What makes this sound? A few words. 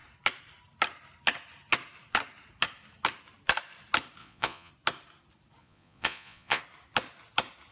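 hatchet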